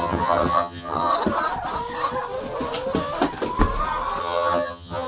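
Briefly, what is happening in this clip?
A flock of chickens clucking and calling over one another, with a few scattered knocks and clicks among them.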